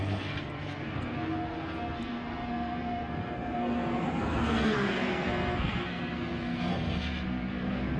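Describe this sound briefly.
Track-day cars' engines running hard around Spa's pit straight and Eau Rouge, several engines audible at once.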